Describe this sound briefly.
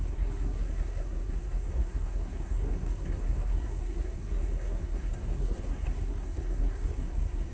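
Military vehicle's engine running steadily, a loud low rumble heard from inside the cab.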